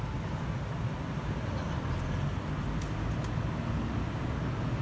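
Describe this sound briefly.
Street traffic.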